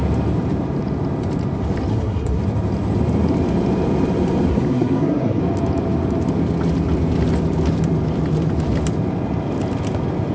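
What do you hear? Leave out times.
2002 MCI D4000 coach's Detroit Diesel Series 60 diesel engine running, heard from on board the bus.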